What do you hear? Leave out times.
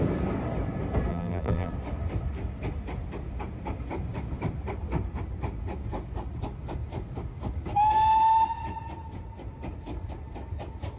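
Steam-hauled passenger coaches rolling past close by, their wheels clicking rhythmically over the rail joints, the sound fading as the train pulls away.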